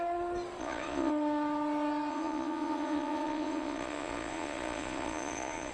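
A woman's voice through a microphone holding two long sung notes without vibrato, the second lower than the first, ending about three and a half seconds in; then a murmur of voices.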